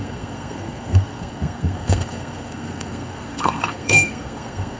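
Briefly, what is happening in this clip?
Paintbrushes being put down and picked up during a brush change: a few light clicks and taps.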